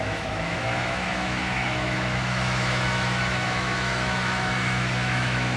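A motor running steadily, giving an even low hum, with a faint click at the very start.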